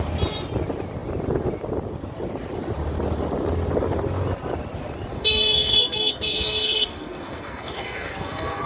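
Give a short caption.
Busy street traffic heard from a moving vehicle, with a steady rumble of engines and tyres. Vehicle horns sound over it.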